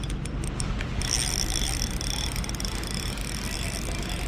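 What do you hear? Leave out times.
Spinning reel being cranked: a steady mechanical whirr of its gears as a lure is retrieved, with high-pitched insect chirping behind it.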